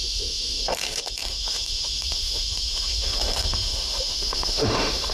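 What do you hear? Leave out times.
A steady high-pitched insect chorus.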